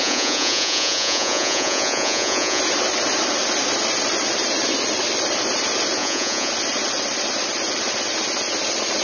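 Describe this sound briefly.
Small single-cylinder petrol engine driving a blade-rotor forage chopper, running steadily under load while cassava stalks are fed in and shredded through its screen.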